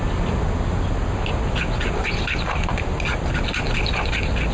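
Irregular short scratchy rasps of a blade scraped along the striker of a magnesium fire starter, throwing sparks at magnesium filings to light the twigs in a camping-kettle fire base. A steady low background noise lies underneath.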